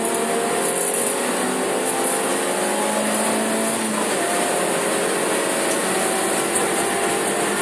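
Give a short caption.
Suzuki Swift Sport's four-cylinder engine driven hard on track, heard from inside the stripped, roll-caged cabin. Its pitch climbs and drops back several times with throttle and gear changes, over steady road and wind noise.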